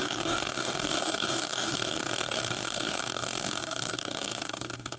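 Homemade prize wheel, a caster wheel spinning on its metal caster bracket, giving a fast rattling whir that fades as it slows. Near the end it breaks into a few separate ticks, further and further apart, as it coasts to a stop.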